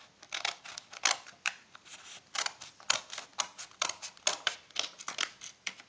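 Scissors snipping through folded sheets of loose-leaf paper, cutting them in half along the fold, in a steady run of short snips about two or three a second.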